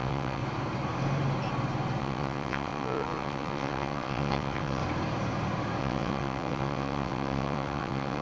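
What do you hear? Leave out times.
Box truck's engine running at low revs, heard from inside the cab as the truck creeps along at walking pace: a steady low rumble with a few faint clicks.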